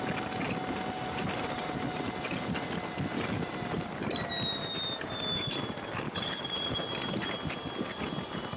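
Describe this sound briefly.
Wind buffeting and road noise from a motorcycle at freeway speed, picked up by its dash camera's microphone, with a steady whine running through it.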